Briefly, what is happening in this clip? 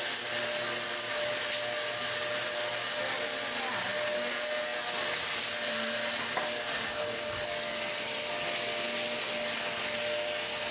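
Vacuum cleaner running steadily with a high motor whine over a rushing of air.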